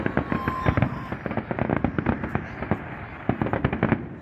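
Fireworks display: a dense barrage of aerial shells bursting in rapid sharp bangs and crackles, several a second, thinning out near the end.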